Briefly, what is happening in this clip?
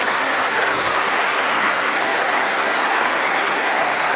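Large stadium crowd applauding steadily, with scattered cheers.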